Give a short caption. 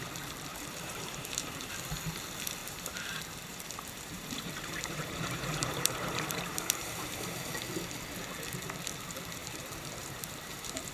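Underwater sound picked up by a dive camera.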